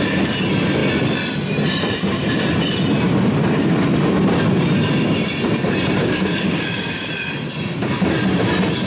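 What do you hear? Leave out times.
A train's railroad cars rolling past close by: a steady, loud rumble and clatter of steel wheels on rail, with some high wheel squeal running through it.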